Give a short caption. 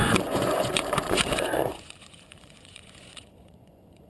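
Radio-controlled T-28 Trojan model plane's motor and propeller buzzing in low flight.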